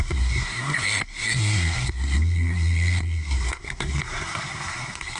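Racing jet ski engine running, its pitch dropping just after the start and settling into a low steady drone mid-way, then a run of sharp knocks and splashes of water against the helmet camera near the end.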